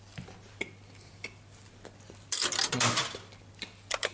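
A man chewing a mouthful of gahat dal paratha close to the microphone, with small wet mouth clicks, a louder rushing sound about two and a half seconds in, and two sharp clicks near the end. A low steady hum runs underneath.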